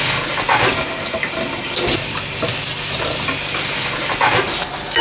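Kitchen sounds of cooking: scattered clinks and knocks of utensils and pans over a faint steady hiss, with one louder clatter a little after four and a half seconds in.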